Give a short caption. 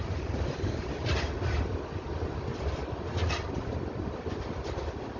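Passenger train running over the Jamuna bridge, heard at an open coach window: a steady rumble of wheels on rail with repeated clicks over the rail joints.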